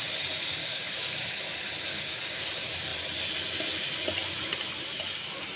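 Milk with vermicelli poured onto hot caramel in a nonstick frying pan, hissing and bubbling as it boils up, easing off slowly toward the end.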